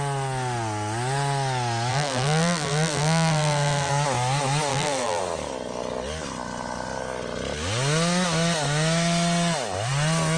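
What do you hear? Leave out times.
Stihl chainsaw running at high revs, its pitch rising and falling again and again as it cuts teak wood.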